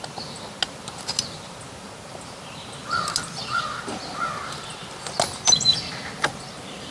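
A crow cawing three times in quick succession about three and a half seconds in, over a steady outdoor background hiss. A few sharp clicks come and go around it.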